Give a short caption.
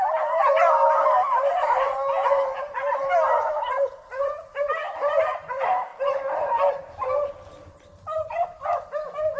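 A pack of rabbit hounds baying together, many voices overlapping in a continuous chorus as they run a rabbit.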